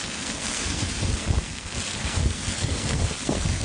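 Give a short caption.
Wind buffeting the microphone.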